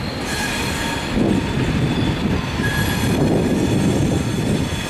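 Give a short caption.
SBB IC2000 double-deck passenger coaches rolling past, their wheels running steadily on the rails. A thin, high-pitched wheel squeal comes and goes.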